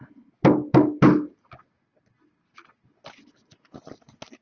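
Three short, loud voiced sounds about a second in. From about three seconds in come soft plastic crinkling and light clicks as a trading card in a clear plastic sleeve is handled.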